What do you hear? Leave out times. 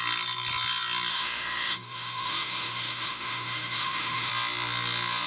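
Powered grinding wheel square-grinding a chainsaw chain cutter tooth, with sparks flying: a steady, shrill grinding hiss over the wheel motor's hum.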